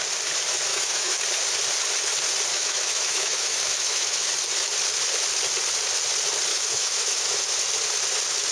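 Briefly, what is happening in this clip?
Small mountain waterfall pouring over rocks close by: a steady rush of falling and splashing water.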